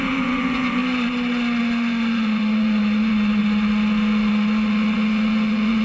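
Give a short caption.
Motorcycle engine heard from onboard at track speed under a steady rush of wind.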